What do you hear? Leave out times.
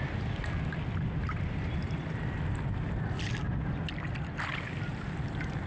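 Steady low rumble of wind on the microphone, with scattered splashes and drips of water from a fishing net being worked along the side of a small boat.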